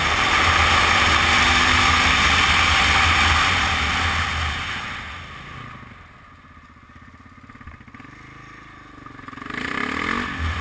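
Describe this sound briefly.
Supermoto motorcycle engine running under way with wind rushing over the camera microphone, the engine pitch rising and falling as the rider accelerates and backs off through the curves.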